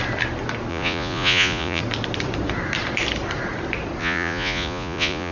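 A spatula scraping and tapping against a small glass bowl while scooping out a thick white sauce, giving a scatter of sharp clicks over a steady low hum.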